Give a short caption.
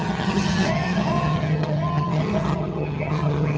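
A pack of pure stock race cars running past on a short oval track, several engines sounding together at full throttle with tyre noise.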